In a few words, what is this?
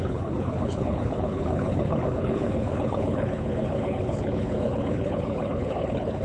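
engine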